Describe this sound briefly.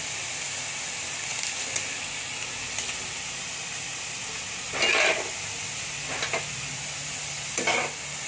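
Sliced bitter gourd frying over low heat in a nonstick pan, with a steady low sizzle.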